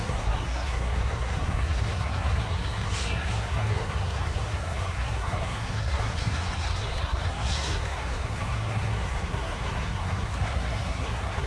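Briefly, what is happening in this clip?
Steady outdoor ambient noise: an even rushing sound over a low hum.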